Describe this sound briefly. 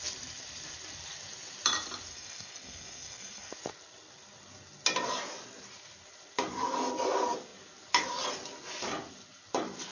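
Onion-and-prawn masala sizzling in a kadhai as it is fried.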